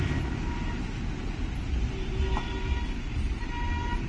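Road traffic: a continuous low rumble of vehicle engines, with a vehicle horn sounding briefly near the end.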